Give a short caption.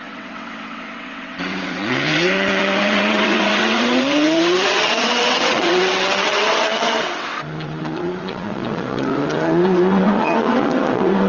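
McLaren 570GT's twin-turbo V8 heard from inside the cabin under hard acceleration.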